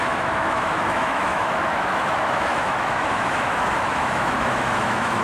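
Dense highway traffic passing beneath, a constant wash of tyre and engine noise, with a faint falling whine of a single passing vehicle early on; it cuts off suddenly at the very end.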